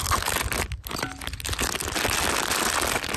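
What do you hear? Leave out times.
Thin clear plastic wrappers crinkling and tearing as small toys are unwrapped by hand, in irregular bursts with brief pauses.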